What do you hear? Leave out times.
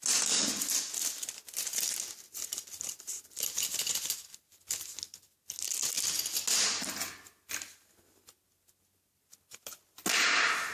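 Small clear plastic packaging bag rustling and crinkling as it is handled, in several separate bursts.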